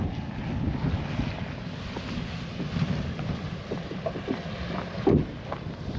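Wind blowing across the microphone, a steady rushing noise, with one loud thump about five seconds in.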